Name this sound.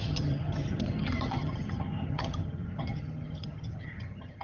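toy excavator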